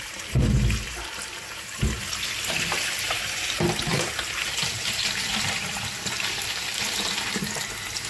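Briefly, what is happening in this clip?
Kitchen tap running into a stainless steel bowl in the sink, a steady stream of well water left running to flush it clear.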